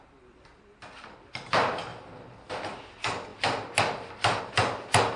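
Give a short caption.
A hammer beating a folded seam in a sheet of sheet metal flat on a plywood bench. A few light taps come first.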